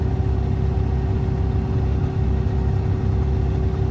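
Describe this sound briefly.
Motor Coach Industries D4500CT coach's Cummins ISX 11.9-litre six-cylinder diesel running steadily: a heavy low rumble with a steady mid-pitched hum, no change in engine speed.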